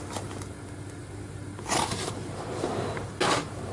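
Two brief rustles of plastic-wrapped packets being handled, one about two seconds in and a second near the end, with quiet between them.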